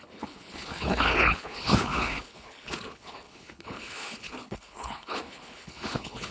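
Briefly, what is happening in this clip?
A dog making noises as it plays tug-of-war with a cloth rag, with scuffling and irregular knocks from the handheld phone being jostled.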